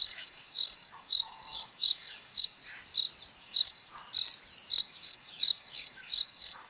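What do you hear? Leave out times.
Steady, loud insect chirping.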